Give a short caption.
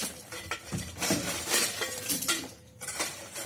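Broken concrete slab debris and steel clinking and clattering in a series of sharp knocks as the rubble is shifted.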